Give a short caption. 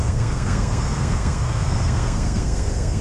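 Loud, steady rush of airflow over a wing-mounted camera's microphone on a Duo Discus glider in flight.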